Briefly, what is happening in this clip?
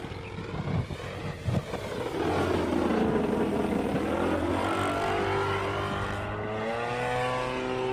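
Gasoline engine of a radio-controlled aerobatic plane taking off and flying manoeuvres.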